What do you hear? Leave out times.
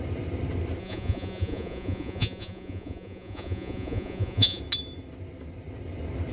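Scattered sharp metal clicks and clinks as a socket tool works a water heater's pressure-relief valve loose.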